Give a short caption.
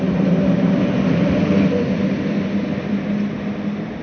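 A PKP Intercity electric locomotive passing close by.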